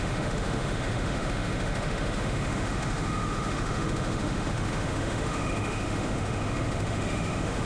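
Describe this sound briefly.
Helicopter engine and rotor noise heard inside the cabin in flight: a steady, loud low drone, with faint high whistling tones that come and go.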